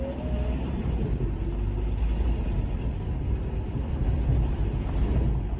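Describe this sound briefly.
Scania K230UB Omnilink bus heard from inside the saloon.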